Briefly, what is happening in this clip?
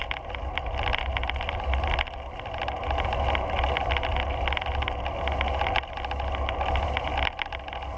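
Steady wind buffeting and rolling rumble from a camera travelling along a paved path.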